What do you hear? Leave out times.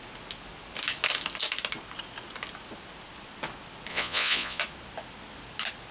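Plastic snack-bar wrapper crinkling as it is handled, in four short bursts of crackle.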